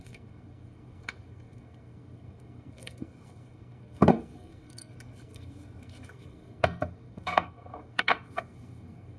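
Pliers and heavy pressed-steel toy truck parts clicking and knocking together as they are handled and fitted. There are scattered sharp clicks, the loudest about halfway through, then a quick run of several more in the last third.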